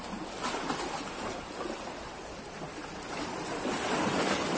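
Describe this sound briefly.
Small sea waves washing and lapping against shoreline rocks, with some wind on the microphone.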